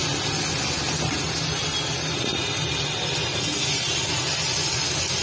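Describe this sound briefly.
Agathi keerai (sesbania leaves) stir-frying in a pan, a steady sizzle with a few light clicks of a metal spatula against the pan.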